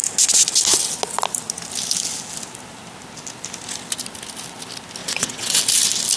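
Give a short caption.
Crinkling of plastic toy packaging as it is handled, in two short spells with a few small clicks.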